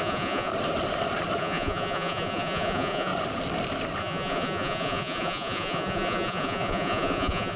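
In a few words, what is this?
water spray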